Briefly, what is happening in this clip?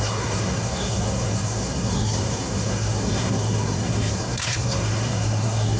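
A single sharp click.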